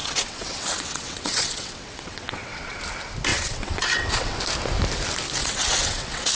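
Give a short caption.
Footsteps crunching through dry leaf litter and twigs on a forest floor, an irregular run of crackles and snaps, with camera-handling rubs.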